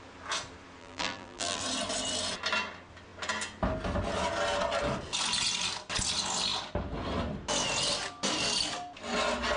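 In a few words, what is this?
drill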